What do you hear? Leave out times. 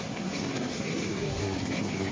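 Tractor-driven wheat thresher running steadily as wheat stalks are fed in: the tractor engine and the thresher drum together make a constant loud mechanical drone.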